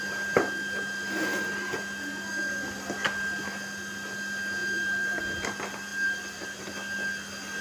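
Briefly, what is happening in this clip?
Cardboard laptop box and its white protective sheet being handled: scattered taps, clicks and soft rustles.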